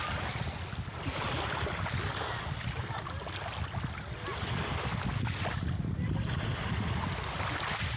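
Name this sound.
ocean waves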